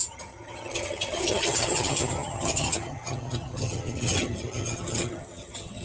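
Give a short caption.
Loose coins clinking and clicking as change is handled.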